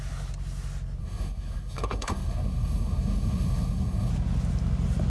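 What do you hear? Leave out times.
Mercedes-AMG G 63's twin-turbo V8 idling steadily.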